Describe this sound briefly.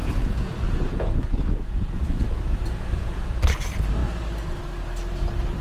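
Off-road 4x4 working its way over rocks: a steady low rumble with scattered creaks, clicks and knocks.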